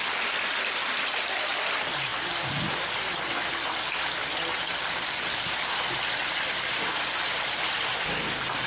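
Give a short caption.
Battered chicken frying in a vat of hot oil.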